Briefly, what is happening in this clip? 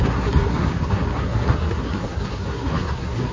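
Ford Model T four-cylinder engine running as the car drives along the road, with wind and tyre noise on the microphone.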